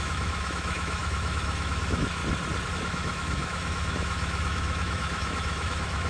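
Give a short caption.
Engine of a Bantam truck-mounted crane idling steadily.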